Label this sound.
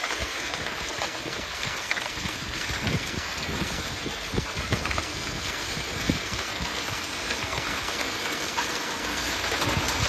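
gravel pouring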